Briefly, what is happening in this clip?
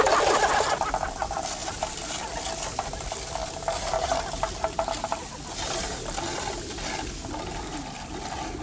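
Water running and trickling steadily in a shallow stone channel.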